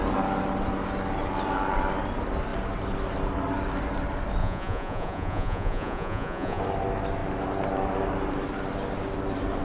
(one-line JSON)
{"title": "Lubiatowo, sandy path towards the beach - helicopter", "date": "2015-08-16 16:16:00", "description": "a small, simple helicopter hovering over the beach. basically a few pipes, a seat, an engine and rotors. no cabin. looked as if someone build it on their own in their garage. but very cool sounding. sunbathers coming back from the beach.", "latitude": "54.81", "longitude": "17.83", "altitude": "12", "timezone": "Europe/Warsaw"}